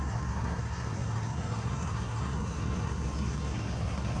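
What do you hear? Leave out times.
Boat motor running steadily while the boat is under way, a low, even engine sound with no change in speed.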